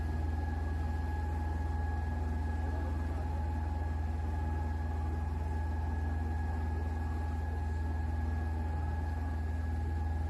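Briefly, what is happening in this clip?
Open tour boat's engine running steadily under way, a deep drone with a steady whine above it, heard from on board.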